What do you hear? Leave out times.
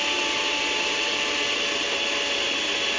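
Electric jug blender with a stainless-steel base running at full, steady speed, its motor giving an even whine as it purees nettle leaves and stems with water.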